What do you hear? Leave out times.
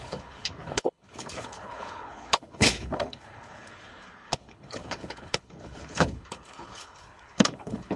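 Sledgehammer smashing old white particleboard cabinets in a steel trailer: repeated, irregular cracks and crunches of splintering board, with thuds as pieces land.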